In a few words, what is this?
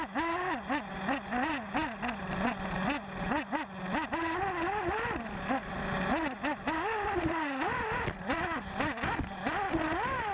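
RC nitro engine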